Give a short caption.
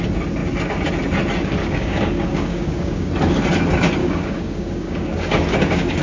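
Heavy construction machinery engine running steadily.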